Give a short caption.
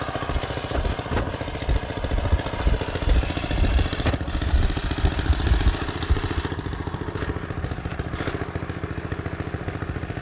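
A small engine runs steadily at an even idle-like pace.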